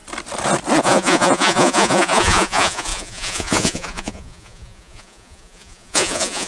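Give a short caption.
A hand saw cutting wood in three bouts of quick rasping strokes.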